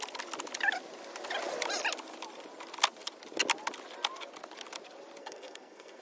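The folding handle of a PowerSmart cordless lawn mower being raised and its quick-release clamps worked: a string of sharp clicks, knocks and rattles of tube and plastic parts, thickest about two and a half to four seconds in.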